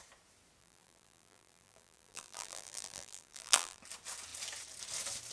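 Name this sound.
packaging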